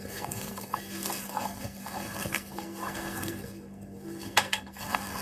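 Roasted peanuts rubbed by hand inside a cloth to loosen their skins: a soft rustling and crunching with scattered small clicks, and a short cluster of sharper clicks about four and a half seconds in.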